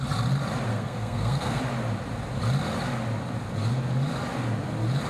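1970 Ford Mustang Mach 1's 351 Cleveland V8 running through its dual exhaust, revved again and again, its pitch rising and falling about once a second.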